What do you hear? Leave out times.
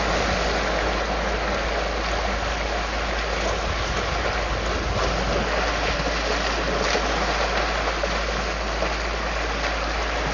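Steady wind noise on the microphone.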